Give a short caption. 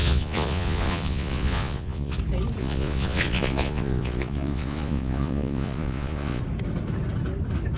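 Shop ambience: faint, indistinct voices in the background over a low steady hum.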